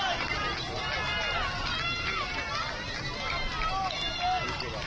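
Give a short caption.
Shouts and calls from soccer players and coaches across the field, short calls coming again and again.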